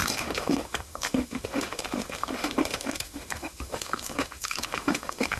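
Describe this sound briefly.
Close-miked crunching and chewing of a long stick of chalk coated in wet Uzbek blue clay: dense, crisp crunches as pieces are bitten off and chewed, without pause.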